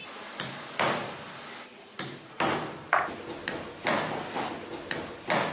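A hammer striking a steel hand punch as it perforates a leather shoulder strap: about ten sharp blows at an uneven pace, roughly two a second, each with a short metallic ring.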